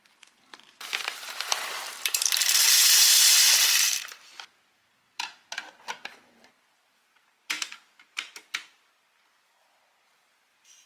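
Whole coffee beans poured into a burr grinder's clear plastic hopper: a loud rattling shower for about three and a half seconds. Then two short runs of clicks and knocks as the plastic lid is fitted and the hopper is turned on its grind-setting detents.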